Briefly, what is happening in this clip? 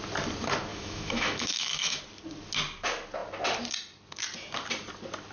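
Stiff paper pieces being handled and set down on a wooden table: scattered rustles, light taps and clicks.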